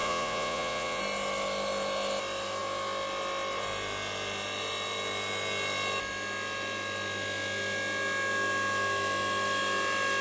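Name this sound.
log splitter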